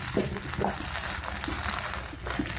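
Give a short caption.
Wooden spatula stirring and scraping cooked oats upma around a white-coated frying pan, with small scattered knocks and a faint sizzle underneath.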